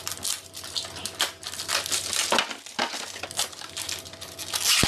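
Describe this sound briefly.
Packaging crinkling and rustling as small wrapped packets are unpacked from a cardboard box by hand, with a few sharp knocks as packets drop into a plastic basket.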